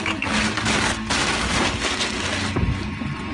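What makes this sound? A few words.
plastic bag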